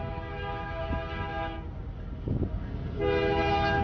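Diesel locomotive's multi-note air horn on an approaching double-stack freight train. One blast ends about two seconds in, and a louder one starts near the end, over the train's low rumble as it comes closer.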